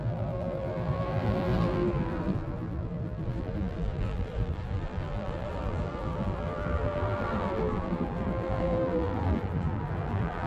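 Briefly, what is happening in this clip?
Highway traffic rushing past the roadside shoulder, with cars and trucks going by one after another and their engine hums dropping in pitch as they pass.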